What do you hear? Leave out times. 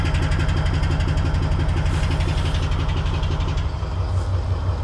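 Class 70 diesel locomotive's GE V16 engine idling with a steady low throb.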